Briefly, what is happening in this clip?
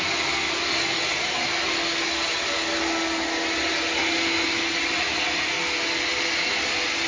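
Electrolux Ergorapido cordless stick vacuum running steadily, a constant motor whine over airflow hiss, as it is pushed over a woven rug and floor.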